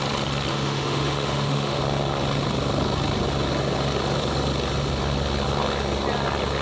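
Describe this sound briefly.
Air ambulance helicopter's rotor and turbine engine running loud and steady as it descends from a low hover and sets down on a grass field.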